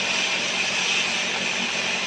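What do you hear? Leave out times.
Band sawmill running steadily as its blade saws through a sengon (albasia) log, a continuous machine drone mixed with the hiss of the cut.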